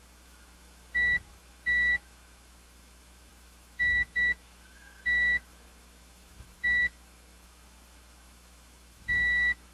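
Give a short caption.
Multimeter continuity beeper sounding in short beeps of one steady high tone, about nineteen at irregular intervals, some longer than others, as the probe is touched pin by pin along a graphics card's PCIe edge connector. Each beep marks a pin that reads as connected while the lines are checked for an open, dead one.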